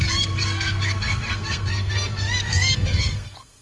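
Gulls calling over and over, with many calls overlapping, above a low, steady hum of idling boat engines; both fade out about three and a half seconds in.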